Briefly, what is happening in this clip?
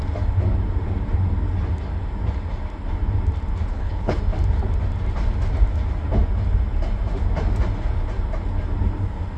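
Steady low rumble of a moving train heard from inside the carriage, with a thin steady high tone and scattered faint wheel clicks.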